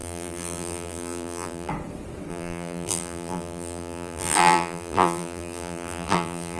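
Sakai Takayuki Damascus 33-layer chef's knife slicing a tomato on a wooden cutting board: five separate knocks as the blade comes through and meets the board, about a second apart, the loudest near the middle.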